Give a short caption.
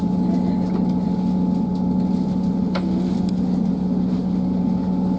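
Class 158 diesel multiple unit heard from inside the carriage: a steady low drone from its underfloor diesel engine, with a fainter steady whine above it and two sharp clicks.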